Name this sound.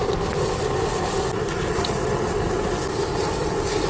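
deep frying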